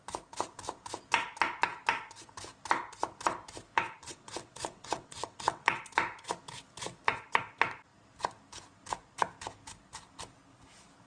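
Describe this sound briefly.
A kitchen knife dicing carrot strips on a wooden cutting board.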